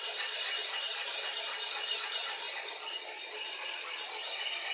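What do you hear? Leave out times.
Van Norman 777S boring bar running steadily, its cutter boring out a cylinder of a 454 big block Chevy cast-iron block.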